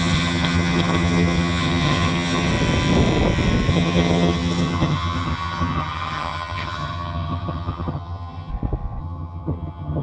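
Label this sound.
model aircraft engine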